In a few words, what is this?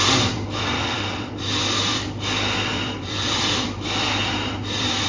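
breathing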